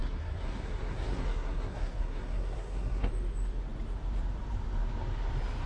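Wind and road rumble on a bicycle-mounted GoPro while riding, with car traffic close by. One short sharp click about three seconds in.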